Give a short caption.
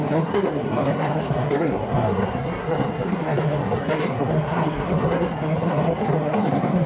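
701 series electric train running along the line, heard from inside its rear cab: a steady running hum with wheels clicking irregularly over the rail joints.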